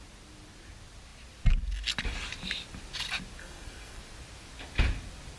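A dull thump about one and a half seconds in, followed by a second or so of light clicks and scrapes, then another thump near the end, against a quiet background.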